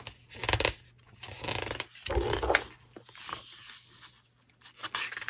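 Pages of a large hardback book being turned by hand: paper rustling and flapping in a few short bursts.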